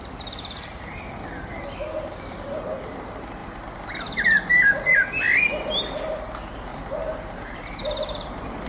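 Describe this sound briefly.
Male Eurasian blackbird singing in short phrases.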